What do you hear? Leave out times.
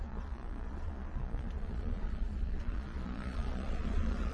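Car and road noise: a low rumble under a steady hiss.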